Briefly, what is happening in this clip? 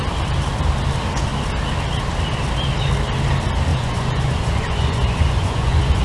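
A flock of American robins calling faintly, with scattered short high calls over a steady low rumble.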